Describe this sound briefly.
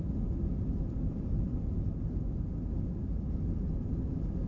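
Airbus A320 cabin noise from a seat behind the wing as the jet rolls along the runway: its IAE V2500 turbofans and the airflow give a steady, loud rumble with a faint steady hum.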